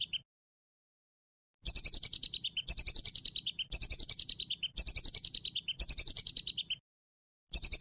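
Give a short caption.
Whistling duck (belibis) calls: bursts of high, rapid chattering whistles.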